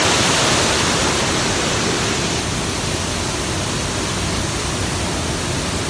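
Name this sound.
waterfall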